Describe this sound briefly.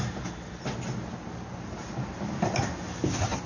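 Sharp metal clicks and taps from a Japanese Type 11 light machine gun's buttstock and receiver being handled during reassembly.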